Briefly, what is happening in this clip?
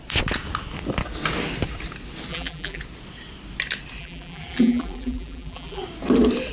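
A chrome metal stand clicking and knocking against the plastic case of an LED mirror alarm clock as it is fitted and adjusted by hand: scattered sharp clicks with light handling rustle between them.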